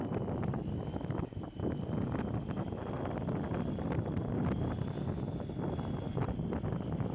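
Cummins 855NTA six-cylinder turbo diesel engine of a 1989 Case IH 9170 4WD tractor running steadily, with a thin high whine over the engine noise. Wind buffets the microphone.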